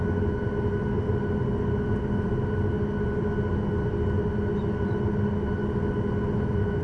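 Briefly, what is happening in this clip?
Boeing 737 MAX 8's CFM LEAP-1B turbofan engines at idle thrust while the jet taxis, heard from inside the cabin over the wing: a steady rumble with several constant whining tones.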